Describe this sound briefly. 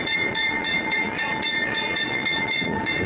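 Generators on a row of parked satellite broadcast vans running.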